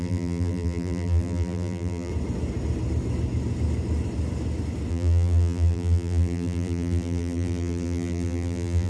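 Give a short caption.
Passenger train rolling past the platform: a steady, loud low rumble with a faint high whine that slowly rises in pitch.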